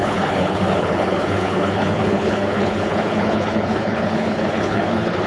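Steady drone of kyotei racing boats' two-stroke outboard engines running on the water.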